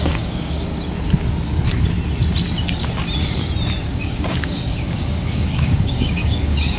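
Birds chirping over the low, steady rumble of a pickup truck's engine idling.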